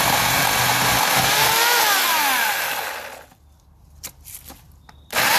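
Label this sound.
electric chainsaw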